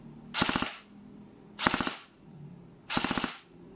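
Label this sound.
airsoft gun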